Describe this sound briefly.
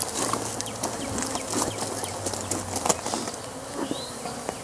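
Many honeybees buzzing in flight, a steady hum.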